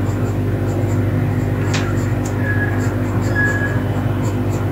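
Pencil scratching lightly on drawing paper in short strokes, with one sharper tap about two seconds in, over a steady low hum.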